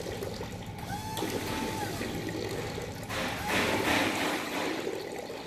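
Magnetic-pump liquid filling machine running two short automatic fill cycles, each a steady pump whine of under a second that glides in and out. Water rushes and splashes through the outlets, loudest around the second cycle.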